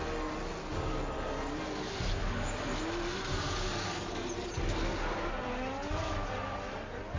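Drift cars sliding in tandem, their engines revving up and down in pitch over the noise of skidding, squealing tyres.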